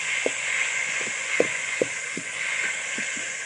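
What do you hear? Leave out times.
Biryani masala with whole spices sizzling and hissing as it fries in a steel pot, stirred with a perforated steel spoon, with scattered small clicks and pops through the hiss.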